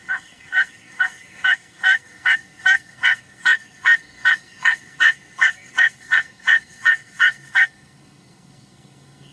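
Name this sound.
turkey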